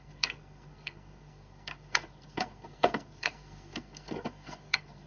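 Irregular light clicks and taps of a 17 mm wrench working on a water purifier's plastic filter fitting as it is loosened in short turns, with a few louder clacks about two, three and four seconds in.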